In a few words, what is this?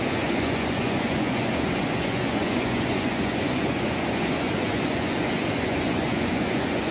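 river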